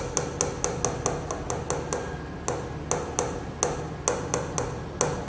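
A rapid series of sharp, light clicks, about three a second, from repeated taps on the undo button of a touchscreen whiteboard, each tap stepping back one stroke of the drawing.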